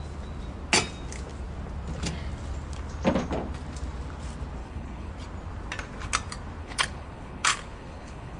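Scattered metal clinks and knocks as the steering wheel is pulled off a VAZ-2101's column and handled. There is a short clatter about three seconds in and a quick run of clicks near the end, over a low steady hum.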